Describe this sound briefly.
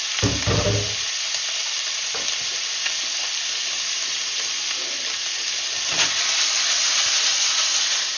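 Crumbled ground beef sizzling in a nonstick skillet: a steady frying hiss as the drained meat browns.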